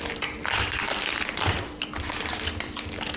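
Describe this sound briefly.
Jolo chip, a thin Carolina Reaper chip, being bitten and chewed close to the microphone: a long run of sharp, crisp crunches.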